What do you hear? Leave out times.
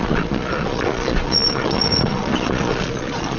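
Loose stones clattering and knocking under the tyres and riding boots as a Ducati Scrambler Desert Sled is edged slowly over a rocky trail, its air-cooled L-twin ticking over low underneath.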